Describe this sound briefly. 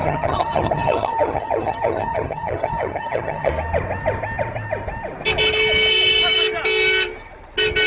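Emergency vehicle siren sounding a fast yelp.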